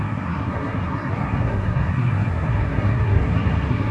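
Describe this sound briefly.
Street traffic noise with a motor vehicle passing.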